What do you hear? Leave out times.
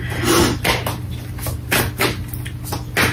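Tarot cards being shuffled by hand: faint, irregular flicks and taps as the cards slide and knock against each other.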